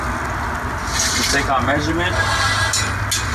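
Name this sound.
tape measure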